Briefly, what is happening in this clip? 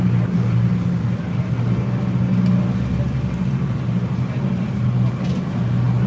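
Glass-bottom tour boat's engine running steadily while underway: a low, unchanging hum.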